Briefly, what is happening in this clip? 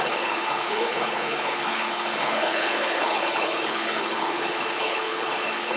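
Steady whir of large electric fans running, with a constant low hum under it.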